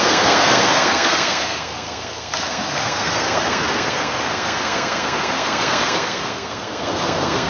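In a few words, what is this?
ocean waves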